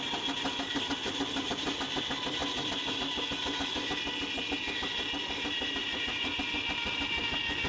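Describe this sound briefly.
Circular saw bench driven by a steam traction engine: the blade runs free with a steady hum.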